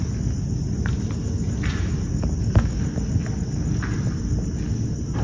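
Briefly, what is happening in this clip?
Steady high-pitched chirring of night insects.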